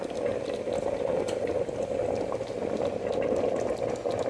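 Thick, creamy chicken-and-dumplings broth simmering in a metal stockpot: a steady bubbling with many small irregular pops.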